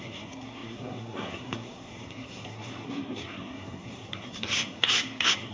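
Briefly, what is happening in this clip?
Knife cutting green bell peppers on a cutting board: quiet slicing and handling of the pieces over a steady low hum.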